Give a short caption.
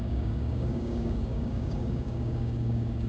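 Off-road vehicle's engine running steadily as it crawls along a rock trail, a low drone that rises and falls a little in pitch with the throttle.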